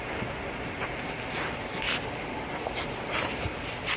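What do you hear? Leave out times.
Soft, irregular scratching and rustling: about a dozen short scrapes scattered over a faint steady hiss.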